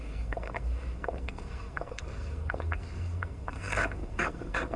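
A small plastic bottle of Schwalbe Doc Blue tubeless sealant being squeezed into a mountain-bike tyre through a gap at the rim: light clicks and crackles of the squeezed bottle, then from about four seconds in a quick run of louder spluttering squirts, a few a second, as sealant and air are forced out.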